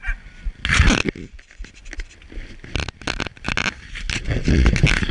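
Footsteps running on snow, crunching and scuffing, with rustle and knocks against a body-worn camera. There is a loud scuff about a second in.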